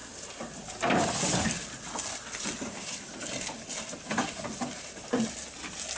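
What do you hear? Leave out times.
Several goats tearing and chewing long green fodder leaves: a steady crunching and rustling with frequent sharp snaps of leaves.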